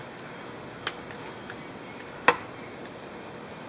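Two clicks as a fuel sender unit and multimeter test probes are handled: a faint one about a second in and a sharper, louder one about two and a half seconds in, over a steady hiss.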